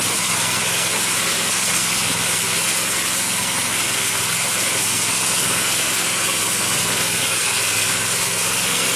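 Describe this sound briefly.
Small single-cylinder gasoline engine of a portable cement mixer running steadily as the drum turns.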